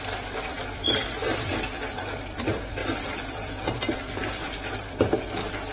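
Spoon stirring almost-cooked risotto in a saucepan: faint, wet scraping with light knocks of the spoon against the pan now and then, one a little sharper about five seconds in.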